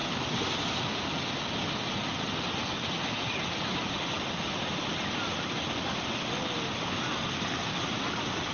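Muddy floodwater in spate pouring over a low weir and churning below it: a steady, unbroken rush of water.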